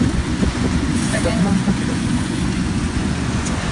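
Wind rumbling steadily on the phone's microphone outdoors, with a faint voice briefly about a second in.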